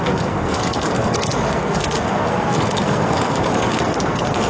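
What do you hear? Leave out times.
Outdoor street ambience: a steady low rumble of city noise.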